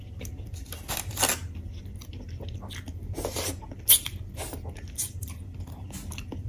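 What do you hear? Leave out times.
Close-miked chewing and biting of baked chicken, with wet mouth clicks and the soft tearing of meat pulled apart by hand. Scattered sharp clicks run throughout, a few louder ones standing out.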